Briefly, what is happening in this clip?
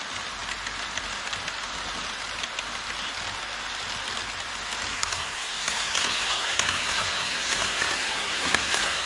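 HO scale model trains rolling on viaduct track: a steady clattering hiss of small wheels with fine clicking as a long rake of Koki 104 container wagons passes.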